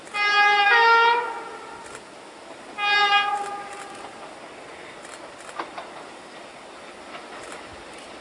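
Diesel locomotive's two-tone horn: one blast that steps from the low note up to the high note, then a shorter blast on the low note alone about two seconds later.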